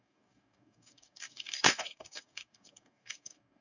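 Trading cards and a foil card-pack wrapper being handled: a run of crinkling crackles starting about a second in, with one sharp knock just before two seconds.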